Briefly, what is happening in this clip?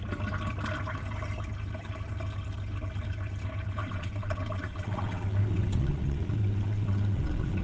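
Compact countertop dishwasher running: a low hum.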